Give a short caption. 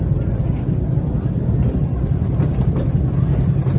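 Diesel passenger train idling at a standstill: a steady low engine rumble.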